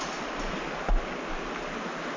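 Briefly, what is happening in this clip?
Steady rush of a mountain river running over rocks.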